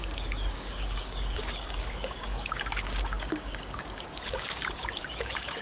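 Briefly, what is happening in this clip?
River water splashing and lapping around hands in the shallows as a caught asp is held and released.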